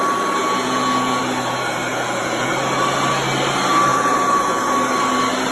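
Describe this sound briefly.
Vintage Royal 993 upright vacuum cleaner running steadily while pushed back and forth over carpet.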